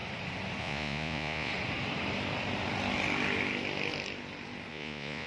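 Large truck engine running steadily, with a hiss on top that grows a little louder toward the middle and then eases off.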